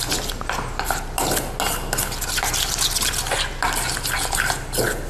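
Brisk stirring of a thick Nutella-and-yogurt mix in a stainless steel bowl, the utensil scraping and clicking irregularly against the metal.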